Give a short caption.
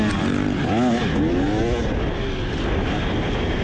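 Fuel-injected two-stroke engine of a 2023 KTM 300 XC dirt bike heard from the rider's seat, revving up and dropping back again and again as the throttle is opened and chopped through the corners and straights.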